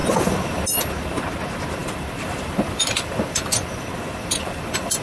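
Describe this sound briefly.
Scattered metallic clinks and taps of wrenches and hydraulic fittings being handled and tightened on a mower frame.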